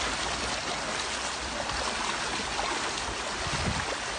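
Steady rushing of a shallow river flowing around the wader.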